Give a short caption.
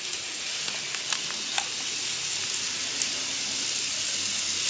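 N-gauge model trains, EF58 electric locomotives hauling passenger cars, running on the track: a steady hiss of small motors and wheels on rails with a few faint clicks. It grows louder.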